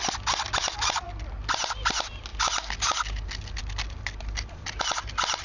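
Airsoft gun firing about fifteen sharp snapping shots in quick runs, then a pause of about two seconds before a last few shots near the end.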